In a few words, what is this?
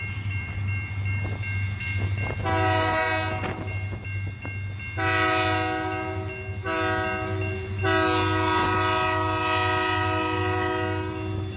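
train horn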